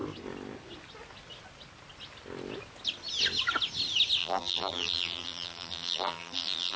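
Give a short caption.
Chickens clucking, with two long runs of rapid, high-pitched peeping and a quieter gap between them.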